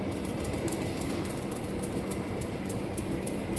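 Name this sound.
hair handling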